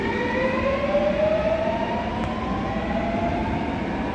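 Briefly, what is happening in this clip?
Seoul Subway Line 8 electric train pulling out of the station: its motor whine rises in pitch through several stacked tones as it accelerates away, over the rolling rumble of the wheels.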